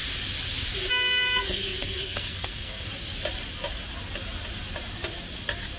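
Tomatoes sizzling in oil on a large flat tawa griddle, with a metal spatula scraping and tapping the pan now and then. A vehicle horn honks once, briefly, about a second in, over steady traffic rumble.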